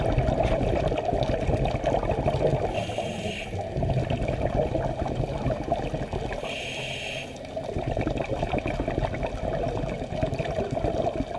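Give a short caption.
Scuba regulator breathing heard underwater.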